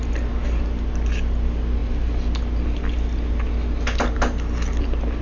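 Metal fork squishing into a soft, cheese-loaded baked potato, with a few sharp clicks against the board about four seconds in, over the steady hum of an electric fan.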